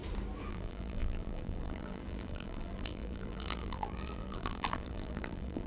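Close-miked eating sounds of mutton curry and rice eaten by hand: chewing with wet mouth clicks. The clicks are scattered and come more thickly in the second half, the loudest about two and a half seconds in.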